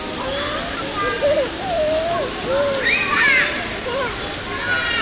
Rabbijn Maarsenplein, Den Haag, Nederland - Kids playing
Kids playing on the Rabbijn Maarsenplein. A slightly windy recording but I thought it was nice anyway. The background 'white noise' are the leaves of the plane trees standing there.
Binaural recording.
Den Haag, Netherlands